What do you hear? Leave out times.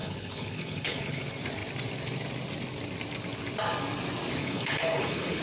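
Steady hissing rush of a gas-stove burner running on homemade gasoline-vapour gas driven by an air pump. A few sharp metal knocks ring out.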